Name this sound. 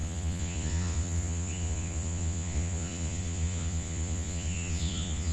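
birds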